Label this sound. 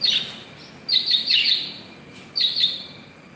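bird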